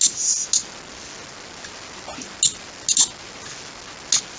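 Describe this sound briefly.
A computer mouse clicking: about ten short clicks at irregular intervals, some in quick pairs.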